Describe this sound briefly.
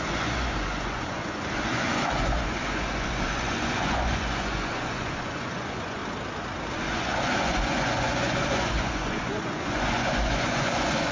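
Mercedes-Benz Sprinter van's engine running at low speed as the van creeps over landslide rock and mud, with tyre noise on the loose debris swelling and fading several times.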